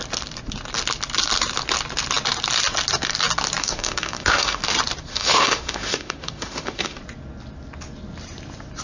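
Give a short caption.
Trading-card pack wrapper crinkling and tearing as it is opened, with cards rustling as they are pulled out and handled.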